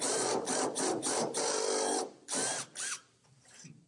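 Cordless drill with a step drill bit cutting into aluminium sheet, run in quick pulses of about three to four a second, then two more short bursts before it stops about three seconds in. It is opening holes out to the step for M4 riv nuts.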